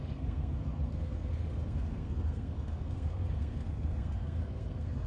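Cabin noise inside a Yutong ZK6126HG city bus under way: a steady low engine rumble mixed with road noise.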